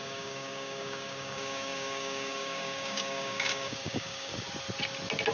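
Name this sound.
workshop sounds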